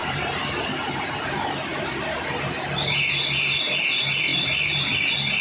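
Silage baler-wrapper machine running with a steady hum; about halfway through its warning siren starts, a loud warbling tone rising and falling about three times a second.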